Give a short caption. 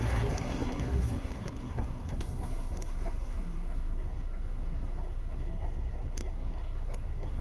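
DAF XF 105.410 truck's PACCAR MX 12.9-litre straight-six diesel idling steadily in neutral.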